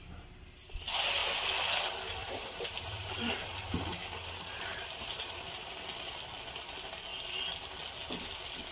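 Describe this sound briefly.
A breaded jackfruit snack frying in hot oil. After a quiet start.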